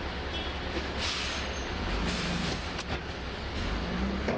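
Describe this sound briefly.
MAN TGX truck's diesel engine running steadily, heard from inside the cab.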